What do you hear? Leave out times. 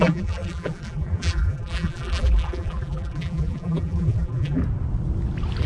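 Steady low rumble of wind on the microphone and water against a bass boat's hull, with scattered light clicks and knocks, while a hooked fish is played and netted.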